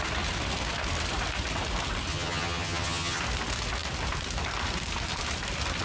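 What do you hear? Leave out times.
Large warehouse fire burning, a steady dense crackle full of small sharp pops over a low rumble.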